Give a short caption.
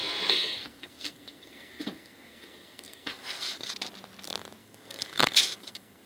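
Scattered clicks and knocks, two of them sharper, from a handheld phone being moved about, with several soft breaths close to the microphone.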